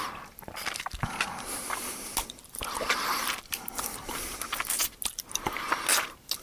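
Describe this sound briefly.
A person eating noisily with the mouth open: crunching, wet smacking chewing and irregular sharp mouth clicks, with a few longer slurping bursts, an ill-mannered way of eating.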